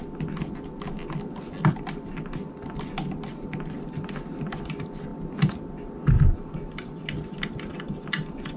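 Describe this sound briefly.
Irregular small clicks and taps of a screwdriver turning out the top screw of a Springfield Trapdoor rifle's stock.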